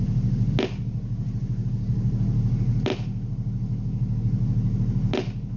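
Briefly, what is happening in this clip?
Carnival sound system subwoofers playing a loud, steady low bass rumble during a bass check.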